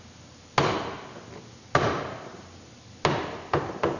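Hand knocking a plastic liftgate trim panel to seat its push-in clips: three sharp knocks about a second apart, then two lighter ones near the end.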